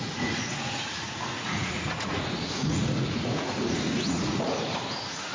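Several 1:18-scale electric RC racing cars running together: high-pitched motor whines rising and falling with throttle over a steady hiss.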